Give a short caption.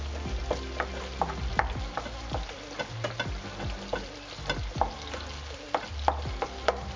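A spoon stirring cooked rice into stir-fried chicken and vegetables in a stainless steel bowl, with irregular clinks and scrapes against the metal over a steady hiss.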